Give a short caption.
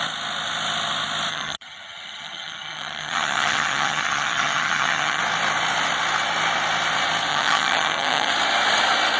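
Massey Ferguson 385 tractor's four-cylinder diesel engine running steadily under load while pulling a disc harrow through dry soil.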